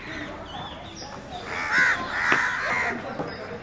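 Crows cawing: a few harsh calls clustered around two to three seconds in.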